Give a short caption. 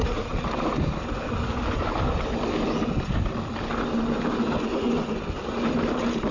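YT Jeffsy full-suspension mountain bike descending a dry, hard, slippery dirt trail at speed: tyres rolling and scraping over the packed surface, with frequent thumps and rattles as the bike hits bumps.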